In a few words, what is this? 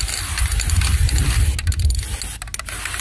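spray can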